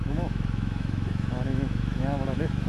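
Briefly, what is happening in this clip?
Jawa 42 motorcycle's single-cylinder engine running steadily at low road speed, a continuous low hum, with a voice talking over it in stretches.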